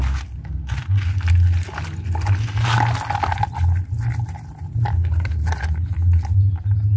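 Hands scrubbing the black plastic air-filter housing of a Honda Dream 110 motorcycle with a soapy pad over a bowl of soapy water: wet rubbing and scraping with scattered clicks, busiest a little after two and a half seconds in. A low, uneven rumble runs underneath and is the loudest sound.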